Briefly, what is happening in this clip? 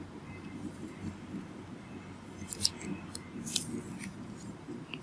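Low steady room hum.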